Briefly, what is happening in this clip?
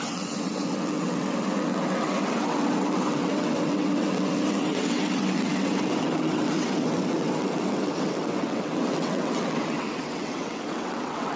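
Heavy diesel trucks running past on a highway: engine drone and tyre noise.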